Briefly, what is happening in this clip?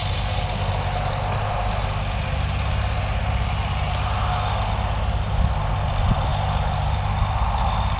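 Old farm tractor engine running steadily as the tractor pulls a levelling implement across a dirt track, with three brief low thumps spread through it.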